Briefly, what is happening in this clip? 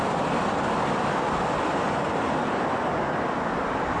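Road traffic: cars driving past on a multi-lane road, a steady wash of tyre and engine noise that swells as vehicles go by, with abrupt jumps in level.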